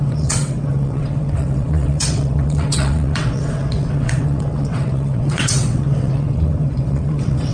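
A few short, sharp mouth clicks and smacks from a baby macaque licking and biting a lollipop, over a steady low hum.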